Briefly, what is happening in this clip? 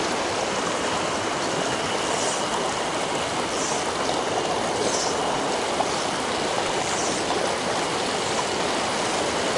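Mountain stream water rushing over rocks, a steady, even rush.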